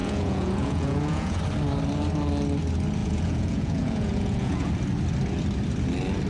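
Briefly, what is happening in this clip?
Suzuki Samurai engine working in a deep mud hole, its pitch rising and falling slowly as the throttle comes on and off.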